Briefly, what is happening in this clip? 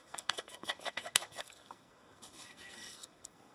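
A wooden stick scraping body filler, mixing it on a paper plate and smearing it over a cast-metal air compressor part.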